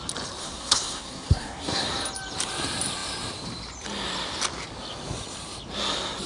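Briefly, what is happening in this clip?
Purple sprouting broccoli being picked by hand: leaves rustling and a few short, sharp snaps of spears breaking off.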